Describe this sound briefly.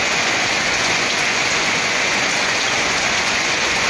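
Steady rain falling on grass, trees and paving: an even hiss with scattered sharper drop taps.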